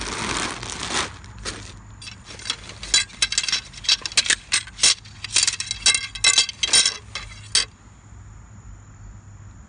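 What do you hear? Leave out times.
Metal frame poles of a golf practice net clinking and knocking together as they are handled.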